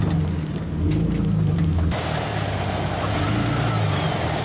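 Truck engine running at low revs, its pitch rising and falling a little, as it crawls slowly through a tight rocky section of trail. A steady hiss joins in about two seconds in.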